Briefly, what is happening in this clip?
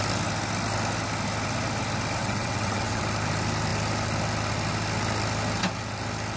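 Diesel tractor engines running steadily as a red tractor and a green John Deere tractor pull a loaded sugarcane trolley through rain-soaked field mud.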